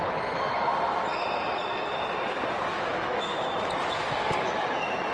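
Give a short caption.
Badminton rally in a reverberant sports hall: short high squeaks of shoes on the wooden court and sharp racket hits on the shuttlecock.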